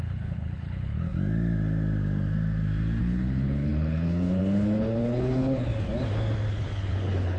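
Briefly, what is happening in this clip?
Triumph Daytona 675's three-cylinder engine through an Arrow exhaust, ridden on the road.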